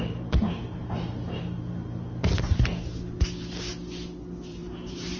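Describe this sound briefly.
Smartphone handling noise: a handful of sharp taps and knocks on the phone as it is held and moved.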